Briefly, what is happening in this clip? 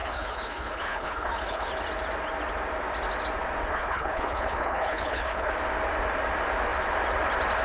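Twin-section 2TE116 diesel locomotive running light, its V16 diesel engines growing steadily louder as it approaches.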